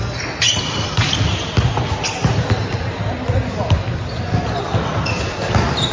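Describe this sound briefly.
Volleyballs being hit and bouncing on a hardwood court: irregular sharp slaps and thuds echoing in a large sports hall, with players' voices in the background.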